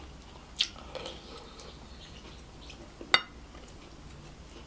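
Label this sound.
spoon and plate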